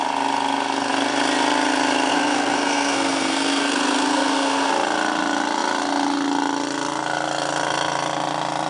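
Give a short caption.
John Deere 6x4 Gator utility vehicle's engine running as it plows snow, its pitch rising and falling with the load.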